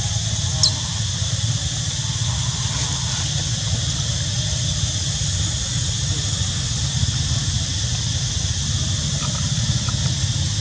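Steady outdoor background noise: a low rumble under an even hiss. A single brief, high squeak falls in pitch about half a second in.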